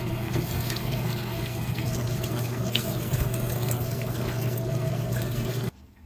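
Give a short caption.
Water running from a tap into a sink.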